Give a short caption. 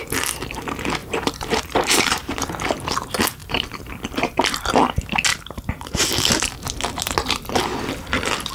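Close-miked chewing and crunching of a butter-grilled dohwa shrimp head, the shell cracking between the teeth with wet chewing in between.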